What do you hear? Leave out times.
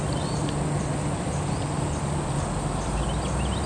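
Hoofbeats of a horse trotting on soft sand arena footing, faint and muffled.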